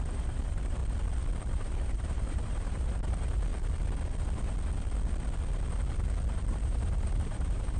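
Steady low rumble of an aircraft in flight, heard from on board, with a faint steady high whine over it.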